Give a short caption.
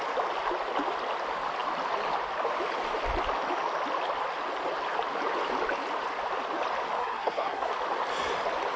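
Creek water running, a steady even rush.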